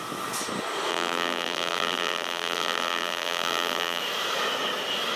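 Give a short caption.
ÖBB Railjet passenger train passing close by at speed.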